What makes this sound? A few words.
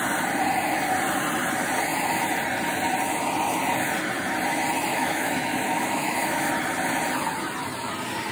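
heating tool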